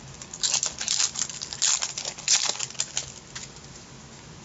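Crinkling and clicking from trading cards and their pack wrapper being handled: a string of short crackles over about two and a half seconds, then only faint room hum.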